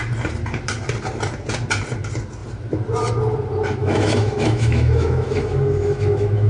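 Metal spatula scraping and tapping lightly against the sides of a metal baking pan while spreading a soft mousse topping, in scattered faint clicks, with a slightly sharper click near the end. A steady low hum runs underneath.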